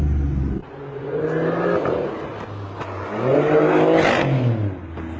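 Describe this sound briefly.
BMW i8's 1.5-litre turbocharged three-cylinder engine, heard from inside the cabin, accelerating through the gears: its note climbs in pitch again and again and drops back at each shift.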